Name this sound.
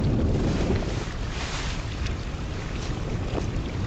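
ambience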